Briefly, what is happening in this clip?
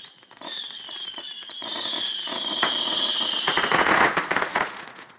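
A 300-shot Saturn missile battery firing.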